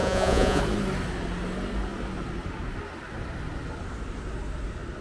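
A motor vehicle passing close by, loudest in the first second, its engine pitch dropping as it goes away, then steady street noise.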